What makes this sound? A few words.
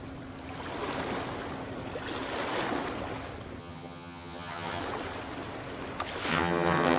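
waves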